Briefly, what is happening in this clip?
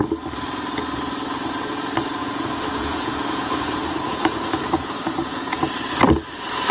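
Royal Enfield Himalayan's single-cylinder engine running steadily while riding on a rough dirt road, with several sharp knocks as the bike jolts over bumps.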